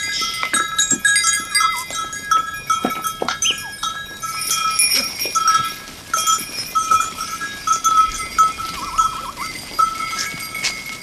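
Bells on a flock of sheep jingling irregularly as the sheep move and crowd together, with light clicks among them.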